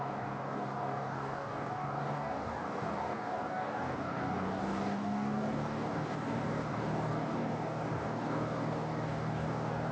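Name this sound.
airplane engine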